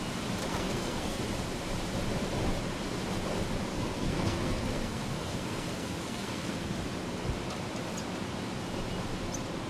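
Hurricane wind and rain blowing steadily, a dense rushing noise that swells in gusts during the first half.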